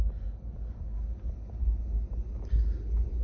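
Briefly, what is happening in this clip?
Pickup truck idling, a low uneven rumble, with scattered faint crunching footsteps in snow.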